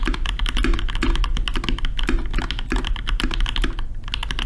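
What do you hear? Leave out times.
Fast, continuous typing on a Keebwerk Mega custom mechanical keyboard with lubed, filmed Durock Creamy Purple switches, an aluminium plate and PBT keycaps: a dense run of keystroke clacks, broken by a few short pauses.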